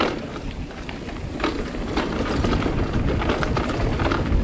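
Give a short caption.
Mountain bike ridden over dirt singletrack: tyre noise and wind buffeting the camera microphone, with frequent rattles and knocks from the bike over roots and bumps.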